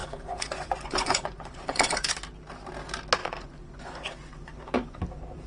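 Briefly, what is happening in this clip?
A loose screw rattling and clinking around inside the metal chassis of a Digimess UZ2400 frequency counter as the unit is tilted and shaken, in several separate bursts of clatter. This loose screw is the cause of the rattle the counter arrived with.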